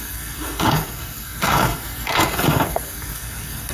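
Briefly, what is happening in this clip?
Wire spider skimmer clinking against a pot of deep-frying oil as doughnuts are turned and lifted.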